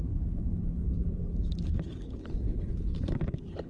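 Handling noises as a caught fish is unhooked with pliers: a few sharp clicks and knocks about two seconds in, and a cluster of them a little past three seconds, over a steady low hum.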